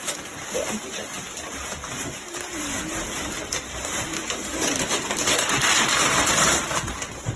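Paper gift bag crinkling and tearing as a boxed present is pulled out of it, with the loudest rip about six seconds in.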